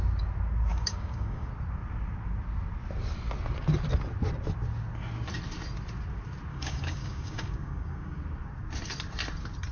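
Scattered light metallic clicks and scrapes of rear drum brake shoe hardware being fitted by hand, the shoe and hold-down pin knocking against the backing plate, over a low steady background rumble.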